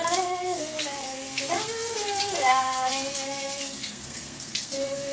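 Shower water running while a woman sings a slow tune of long held notes, sliding up into some of them.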